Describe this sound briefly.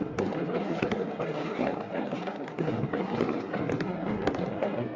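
Many aerial fireworks going off at once: a dense, continuous barrage of bangs and crackling.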